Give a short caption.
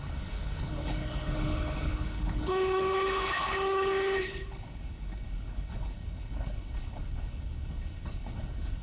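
Steam locomotive whistle.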